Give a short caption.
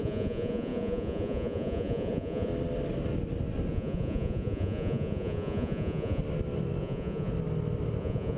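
Dirt bike engine under hard acceleration, its pitch climbing through each gear and dropping back at every upshift, several times over, with wind rushing over the microphone at riding speed.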